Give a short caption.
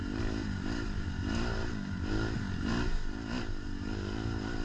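Snowmobile engine running hard, its pitch rising and falling as the throttle opens and closes.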